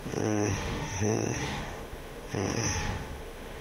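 A man murmuring to himself under his breath while thinking: three faint, low murmurs close to the microphone.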